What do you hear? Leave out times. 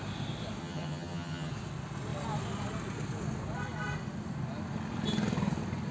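Engine and road noise heard from inside a moving vehicle in town traffic, a steady low hum, with indistinct voices talking.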